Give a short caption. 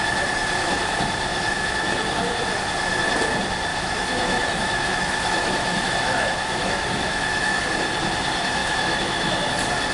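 Belt conveyor with a hydraulic boom running steadily as bags ride along it: an even mechanical running noise with a steady high whine from the drive and rollers.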